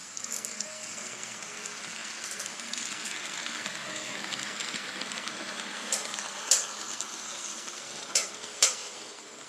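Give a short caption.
N scale model train running past at close range.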